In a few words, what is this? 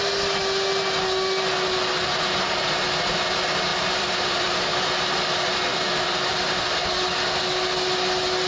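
vacuum cleaner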